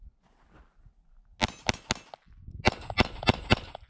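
Browning Buck Mark .22 LR pistol firing about seven shots, starting about one and a half seconds in: three quick shots, a short pause, then about four more at a steady pace.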